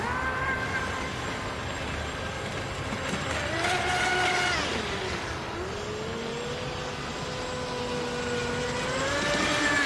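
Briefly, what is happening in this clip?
Brushless outrunner electric motor of a radio-controlled scale Sea-Doo RXP jet ski whining, its pitch rising and falling again and again as the throttle is opened and eased through about six passes, over a hiss of water.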